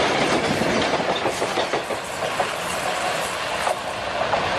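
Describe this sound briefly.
Steel wheels of a long RO-RO freight train of lorry-carrying flat wagons passing at speed, clattering over rail joints in a steady clickety-clack with sharp clicks.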